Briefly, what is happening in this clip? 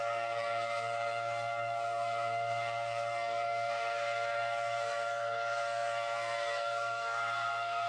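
ACA Allertor 125 rotating outdoor warning siren with a 10/12-port rotor sounding its Alert signal at full speed: a loud, steady two-tone chord holding one pitch, swelling and dipping slightly in volume as the horn turns.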